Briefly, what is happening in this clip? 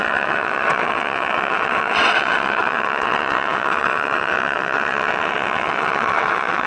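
Onboard sound of HO scale Broadway Limited Imports GE AC6000CW model locomotives with Paragon 2 sound: the recorded sixteen-cylinder turbo diesel running steadily, played through the models' small speakers.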